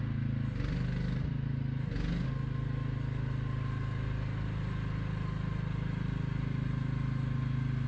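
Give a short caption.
AGT QH12R mini excavator running, its small engine holding a steady note while the machine works.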